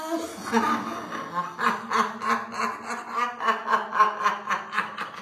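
An elderly woman laughing hard: a long run of quick 'ha-ha' pulses, about three or four a second, tapering off near the end.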